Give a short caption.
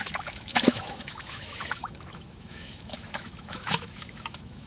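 A hand digging and scooping in thick wet mud and muddy water, with squelching, sloshing and scattered small splashes.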